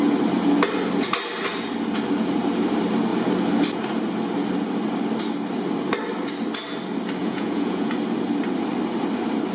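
Sheet-metal stretching machine working the flange of a fender panel: irregular sharp metallic clacks as the jaws bite and stretch the edge to deepen its curve, over a steady low hum.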